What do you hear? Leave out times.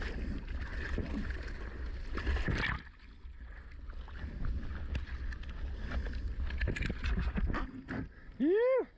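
Surf water churning and splashing right against a camera microphone held at water level as a surfer paddles into and rides a breaking wave.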